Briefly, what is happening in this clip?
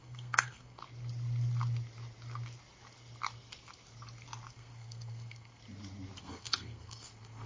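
Puppies chewing raw chicken pieces on the bone, with a scatter of sharp cracks and crunches of bone and cartilage.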